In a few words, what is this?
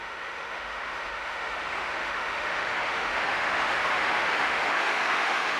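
river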